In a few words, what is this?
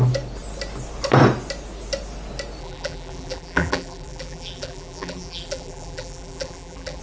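clock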